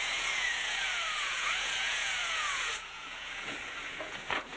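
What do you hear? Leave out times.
Power sander smoothing dried Q-cell filler on a surfboard's fin area. Its pitch dips and rises over and over as it is worked against the surface.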